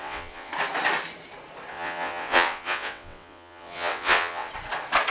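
Plastic toy baby walker pushed along a tile floor: its hard plastic wheels rattle and clatter in irregular bouts as it is shoved and knocked around.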